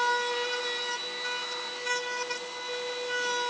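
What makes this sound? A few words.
router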